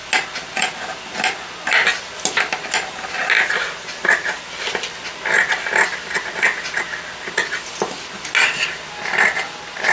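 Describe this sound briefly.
Large tailor's shears cutting through layered cotton fabric and paper buckram.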